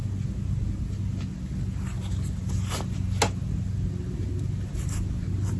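Cotton fabric squares with pinked edges rustling softly as they are leafed off a stack one by one, with a couple of brief brushing sounds about two and a half seconds in and another near the end.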